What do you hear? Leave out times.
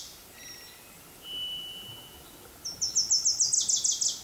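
A songbird singing the same phrase over and over.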